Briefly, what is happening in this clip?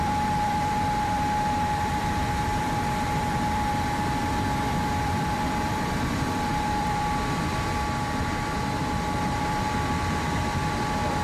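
Loud, steady machinery noise from a recycled-cardboard mill's pulping section, where the pulp is being let down into the tanks below.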